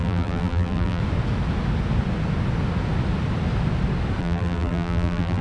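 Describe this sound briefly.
Steady, deep rushing roar of river rapids, even and unbroken throughout.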